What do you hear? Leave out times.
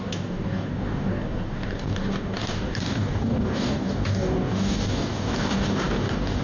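A4 sheet of paper being folded and creased flat by hand.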